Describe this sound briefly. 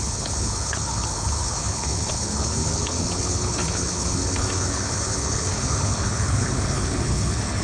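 Steady, high-pitched insect chorus over a low rumble, with a few faint clicks.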